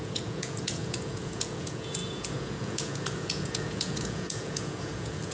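Hands pressing and patting a sticky ground prawn masala paste around a boiled egg over a steel bowl: soft, irregular wet clicks and smacks, several a second, over a faint steady hum.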